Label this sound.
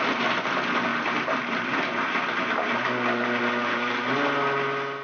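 blender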